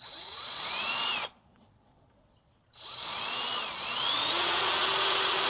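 Handheld power drill turning a 1/16-inch bit into the base of a Holley 94 carburetor, starting a divot for a hole to be drilled straight down. There are two runs: a short one that speeds up, then after a pause of about a second and a half a longer one that speeds up and holds a steady whine.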